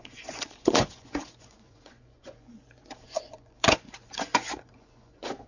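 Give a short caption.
Hands unpacking a box of Upper Deck Premier hockey cards: a few sharp knocks from the box and its metal tin being handled.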